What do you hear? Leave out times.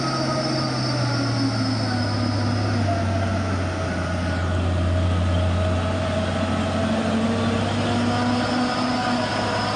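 Diesel engine of a loaded Mitsubishi Fuso truck labouring up a muddy dirt road.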